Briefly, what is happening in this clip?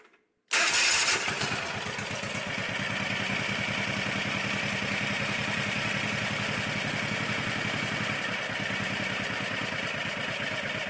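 Racing lawnmower's 20 horsepower Tecumseh V-twin engine with twin carburetors being started.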